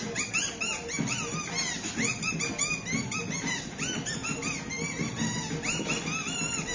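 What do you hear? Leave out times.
Kathputli puppeteer's reed mouth-whistle (boli) giving a puppet its voice: a rapid run of short, high, arching squeaks, like chattering speech.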